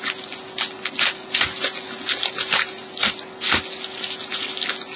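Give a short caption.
Bubble wrap crinkling and crackling in irregular bursts of sharp clicks as it is cut and pulled off a parcel by hand.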